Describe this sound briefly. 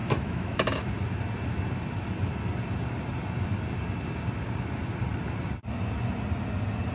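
Steady rushing noise from a gas stove with a pot of soup at a rolling boil.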